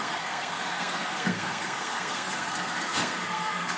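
Hockey game playing on a television: steady arena crowd noise in a gap in the play-by-play commentary, with a brief sharp click about three seconds in.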